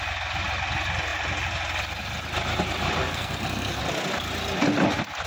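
Sonalika DI-50 RX tractor's diesel engine running steadily as the tractor drives over rough ground, with a brief louder burst about five seconds in.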